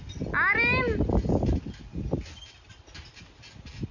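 A toddler's short, high-pitched squeal that rises and then falls, about half a second in, followed by softer voice sounds over low thuds from bouncing on the trampoline.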